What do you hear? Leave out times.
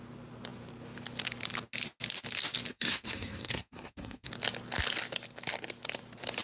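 Foil Pokémon card booster pack being torn open and crinkled in the hands.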